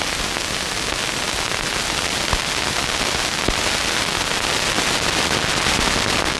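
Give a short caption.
Surface noise of an old film soundtrack running with nothing recorded on it: a steady faint hiss with scattered crackles and pops.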